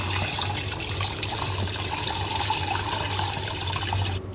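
Kitchen tap water running in a spray over raw chicken pieces as hands rinse and rub them in a sink, cutting off abruptly near the end.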